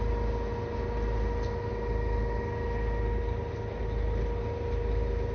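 Heavy diesel engine of a boom-type concrete pump truck running steadily, with a low rumble and a constant high whine over it.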